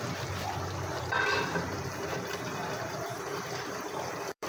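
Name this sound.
cooking pot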